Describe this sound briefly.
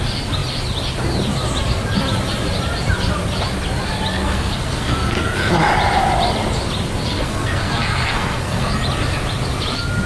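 Outdoor ambience of many small birds chirping continuously, with scattered longer calls, over a steady low hum.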